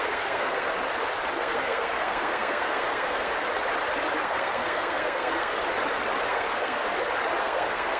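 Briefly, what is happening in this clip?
Creek water running steadily: an even rush of flowing water that holds the same level throughout, with no other sounds.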